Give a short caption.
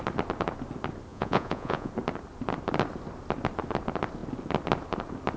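A barrage of fireworks going off.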